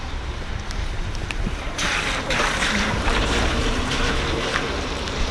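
Wind noise on an outdoor microphone: a steady low rumble, with a louder hiss for about a second starting one and a half seconds in.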